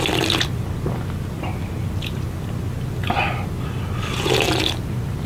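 A person drinking soup broth straight from a bowl: a few soft, faint sips and swallows, about three of them.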